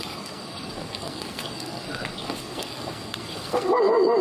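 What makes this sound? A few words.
animal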